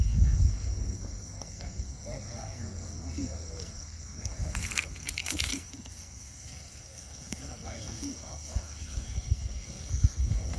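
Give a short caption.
Field insects droning in one steady, high, even tone, over wind rumble on the microphone and faint distant voices.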